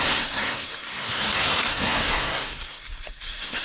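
Leafy branches of a bush rustling and shaking as they are pulled and broken off by hand, in two long swells of rustling with a few sharp snaps later on.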